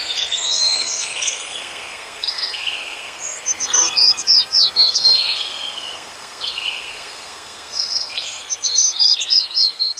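Songbirds singing: short, high whistled notes, many sweeping steeply downward, come in clusters about three and a half seconds in and again near the end, over a faint steady outdoor hiss.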